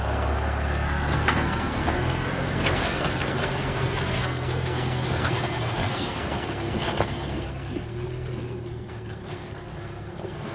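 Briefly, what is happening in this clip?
Toyota RAV4 Hybrid driving on a rough 4x4 track: a steady low drivetrain hum with tyre noise and occasional clicks and knocks.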